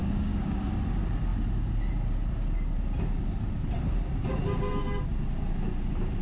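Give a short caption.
Steady, loud rumble of a scooter ride through traffic: the Kymco scooter's engine and road noise heard from the rider's helmet.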